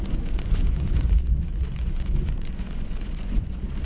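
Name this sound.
thunder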